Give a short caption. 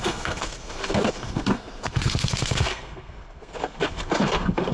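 Small-arms gunfire in a trench firefight.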